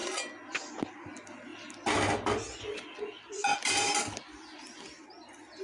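Several short clatters and scrapes of metal utensils against pots and a kadai, spread over a few seconds, over a faint steady hum.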